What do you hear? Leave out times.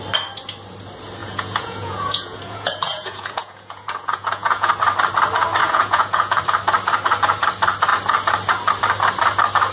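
Metal utensils clinking and knocking against a steel frying pan of hot oil while boondi is fried.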